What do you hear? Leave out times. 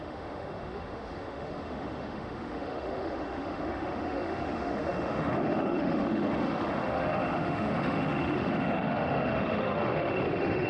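Boeing 747 jet airliner climbing out overhead after takeoff.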